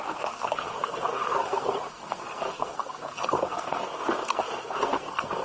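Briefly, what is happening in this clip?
Kayak moving through river water: a paddle splashing, drips and water gurgling along the hull, with many small irregular splashes over a steady wash.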